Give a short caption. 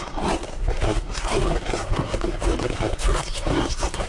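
Close-miked crunching of finely crushed ice being chewed: a dense, continuous run of crisp crackles and crunches without a break.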